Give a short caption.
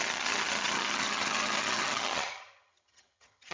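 Cordless impact driver driving wood screws down through floorboards into a timber brace fixed beneath a loose board. It goes in separate runs.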